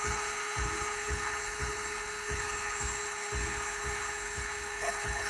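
Handheld electric rotary tool running at steady high speed with a high whine, its grinding bit held against the edge of a hatchet head to sharpen it.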